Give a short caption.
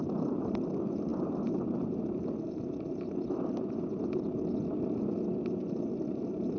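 Steady rumble of riding noise from a bicycle-mounted camera: tyre and wind noise, with a few faint clicks scattered through.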